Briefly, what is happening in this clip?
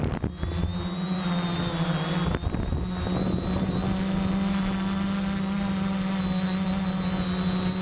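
Quadcopter drone's electric motors and propellers running, heard from the drone's own camera: a steady low hum with a high whine whose pitch wavers slightly as the motors adjust, over rough wind-like noise.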